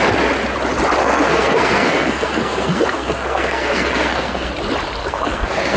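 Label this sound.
ocean waves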